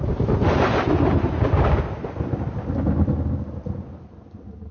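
A long rolling rumble of thunder that swells about half a second in, then slowly dies away over the next few seconds.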